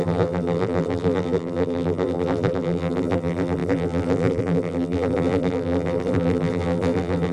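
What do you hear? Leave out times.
Motor-driven meat grinder running under load as it crushes hard coloured cookies into crumbs: a steady motor hum mixed with a rattling grind.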